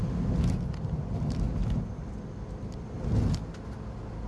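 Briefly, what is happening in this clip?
Mazda MX-5's four-cylinder engine and tyre noise heard from inside the cabin while cruising, a steady low drone.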